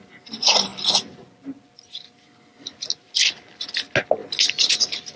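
Plastic paint cups and stir sticks being handled: scattered light clicks, taps and crinkles, with two sharper knocks near the end.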